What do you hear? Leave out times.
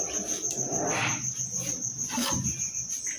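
A cricket chirping in a steady, evenly pulsed high trill throughout. Over it, a wooden spoon scrapes in a metal mesh sieve held over a plastic blender jar.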